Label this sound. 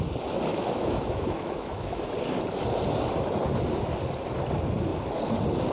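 waves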